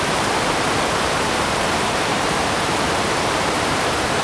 Thunderstorm
Zoom H2n Spatial audio
Nantou County, Puli Township, 桃米巷33-1號